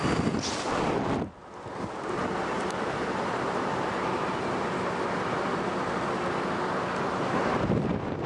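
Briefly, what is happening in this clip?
Wind rushing over the microphone with road and engine noise from a car driving at speed.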